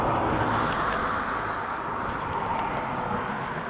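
Road traffic passing over the bridge: a steady rush of tyre and engine noise that swells in the first second and then eases off slightly.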